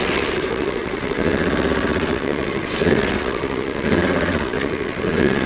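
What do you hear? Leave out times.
Honda CRF1100L Africa Twin DCT's 1084 cc parallel-twin engine riding off-road.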